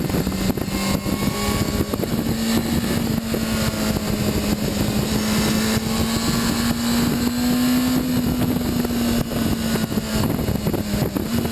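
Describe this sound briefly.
Honda CBR600RR's inline-four engine running under load.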